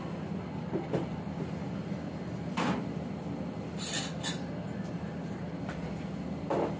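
Clatter of a plastic cooking pot being handled inside a microwave oven: a few knocks, the loudest about three seconds in, and two sharp clicks a little later, over a steady low hum.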